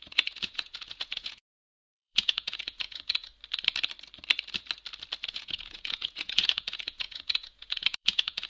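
Keyboard typing keystrokes, a fast, uneven run of sharp clicks. The typing stops for under a second about one and a half seconds in, then carries on, with one very brief break near the end.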